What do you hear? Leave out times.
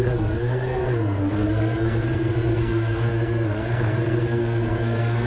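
FPV quadcopter's brushless motors and propellers as heard from its onboard camera.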